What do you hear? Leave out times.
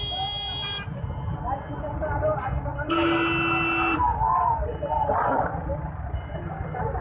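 Vehicle horns sounding over crowd noise.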